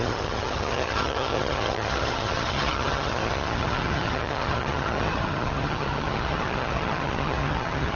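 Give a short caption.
Jet airliner's turbofan engines running: a broad rushing noise with a faint steady high whine. Wind buffets the microphone at times.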